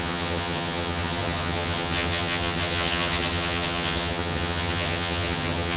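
Fingertips roughly massaging the scalp through thick, oiled kinky hair: a faint, scratchy rubbing in a fast run of about eight strokes a second from about two seconds in until just past four, with a few softer strokes after.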